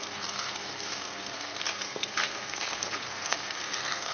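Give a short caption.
Hot fat sizzling and crackling in a stainless steel pan, with scattered sharp pops.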